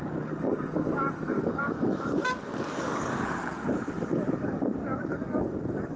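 A car horn toots once, briefly, about two and a half seconds in. Car road noise then swells and fades as the car passes by, with voices talking in the background.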